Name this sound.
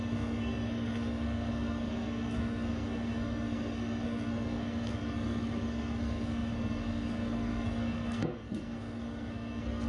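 air conditioner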